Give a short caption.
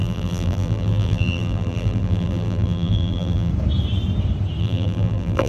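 Roadside traffic: a steady rumble of passing vehicles with a few faint, distant horns.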